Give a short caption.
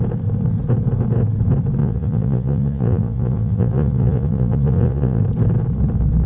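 Steady rumble of wind and road vibration on the microphone of a camera mounted on a moving bicycle.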